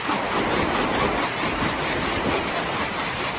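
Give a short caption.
Hand saw cutting through a birch pole in steady back-and-forth strokes.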